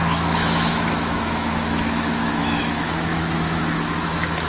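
A steady, high-pitched insect drone over a low, continuous hum.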